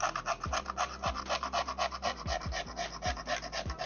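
Rapid scraping of a cutter blade against a phone's frame, about five strokes a second, clearing away leftover shards of the broken screen glass.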